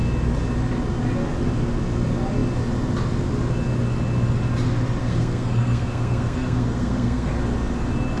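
Steady low mechanical hum of shop refrigeration and ventilation, even throughout, with faint short high beeps now and then.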